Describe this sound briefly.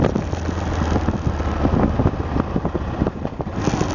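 Aprilia Pegaso 650 Strada's single-cylinder engine running while riding, with heavy wind buffeting on the microphone.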